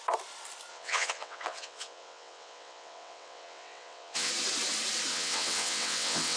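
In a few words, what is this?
milk frother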